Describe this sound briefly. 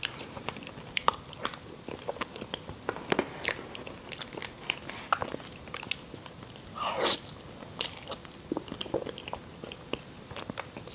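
Close-miked eating sounds from soft cream layer cake: wet chewing and lip smacks, with short clicks of a metal fork cutting into the cake on the plate.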